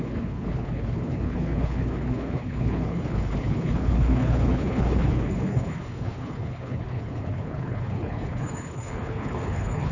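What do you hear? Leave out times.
City street traffic noise.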